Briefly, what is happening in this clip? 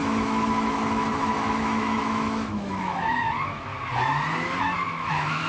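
BMW E36 drift car heard from inside the stripped cabin. The engine is held at high revs, drops and climbs again several times, and the winter tyres squeal as they slide sideways and are worn down.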